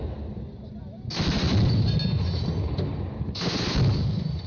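ZU-23-2 twin-barrelled 23 mm anti-aircraft autocannon firing in bursts. A long burst starts about a second in and a shorter one comes near the end, each a dense rapid stream of shots with a rumbling echo trailing off after it.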